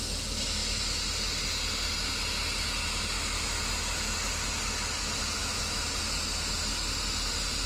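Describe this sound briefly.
xTool MetalFab handheld laser welder welding thin stainless steel sheet.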